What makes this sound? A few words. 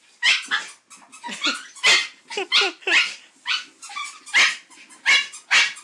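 dog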